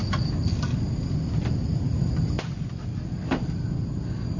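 Insects chirping in a steady high-pitched chorus over a steady low rumble, with a few sharp clicks.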